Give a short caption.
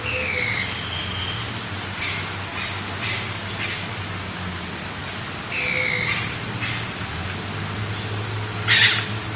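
Amazon rainforest in the daytime.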